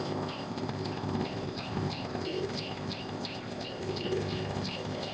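Rapid, evenly repeated high chirps from a small animal, about three a second, each a short downward flick in pitch, going on steadily.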